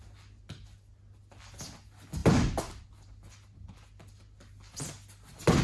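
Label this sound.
medicine ball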